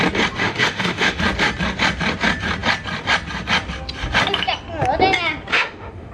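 Hacksaw cutting through a green bamboo stem in rapid, even strokes, about five a second. The sawing stops about four seconds in as the piece is cut through.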